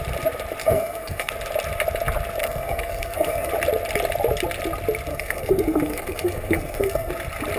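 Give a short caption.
Muffled underwater sound picked up through a GoPro housing: a steady hum, most likely a boat engine carrying through the water.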